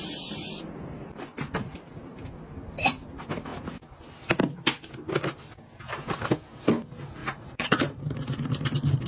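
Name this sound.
spray bottle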